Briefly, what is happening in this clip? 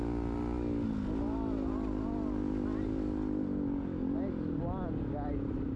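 Motorcycle engine running steadily under load, heard from the rider's seat.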